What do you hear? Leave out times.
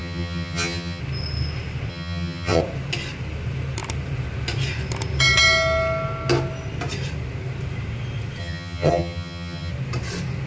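Metal spatula scraping and knocking against a wok while shrimp are stirred in sauce, with scattered clicks over a steady low hum.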